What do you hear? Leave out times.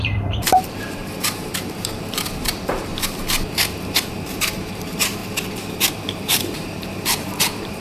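Knife chopping on a wooden cutting board.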